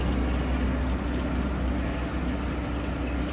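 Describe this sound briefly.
John Deere 75 P-Tier mid-size excavator's diesel engine running steadily, with a constant low hum and a tone that shifts slightly in pitch a few times.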